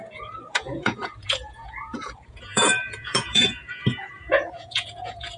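Cutlery clinking against a dish: a string of sharp, separate taps, the loudest a little past the middle.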